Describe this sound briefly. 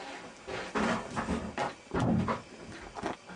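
Playing cards slapped down hard on a cloth-covered table.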